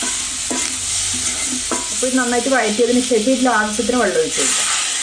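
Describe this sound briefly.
Spiced vegetables sizzling in oil in a steel kadai while being stirred and scraped with a wooden spatula.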